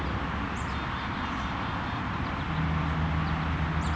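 Outdoor background: a steady low rumble with a few brief, high bird chirps, and a low steady hum that comes in a little over halfway through.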